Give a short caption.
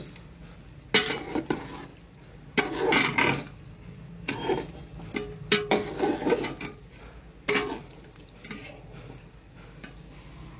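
A spoon stirring and scraping chicken curry in a metal pot, with irregular scrapes and clinks against the pot's sides.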